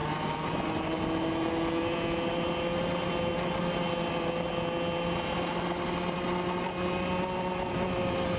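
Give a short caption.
Yamaha 100J 100cc two-stroke kart engine running at racing revs under the driver.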